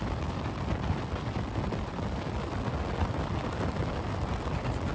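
Steady rushing wind and road noise of a vehicle in motion.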